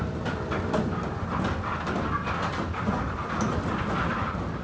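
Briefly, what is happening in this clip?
Hydraulic lumber tipper and incline conveyor running, with a constant irregular clatter and knocking of wood pieces sliding out of the tilting basket onto the conveyor, over a steady machine drone with a faint whine.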